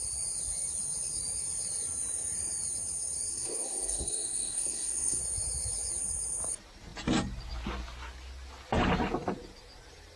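A steady, high-pitched insect chorus at two fixed pitches. About six seconds in it gives way to several sharp knocks and thumps of a plywood sheet being lifted and set against a wooden crate, the loudest near the end.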